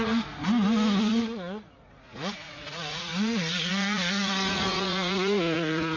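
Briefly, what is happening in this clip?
Dirt bike engine revving hard, its pitch climbing and dropping again and again as the rider twists the throttle and shifts gears.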